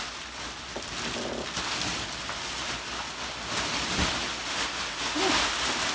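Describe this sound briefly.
Clear plastic wrapping crinkling and rustling as it is pulled off a memory foam mattress, with frequent sharp crackles.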